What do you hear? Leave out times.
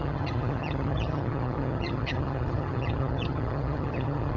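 Teetar chicks peeping.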